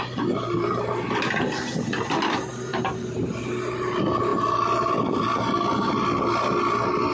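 JCB 3DX backhoe loader's diesel engine running under load. A few sharp knocks and scrapes of soil and the steel bucket come in the first half, the loudest about two and a half seconds in. From about four seconds, as the backhoe bucket digs into the ground, a steady hydraulic whine joins the engine.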